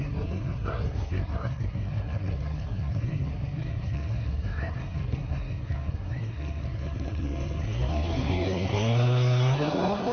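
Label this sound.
car engine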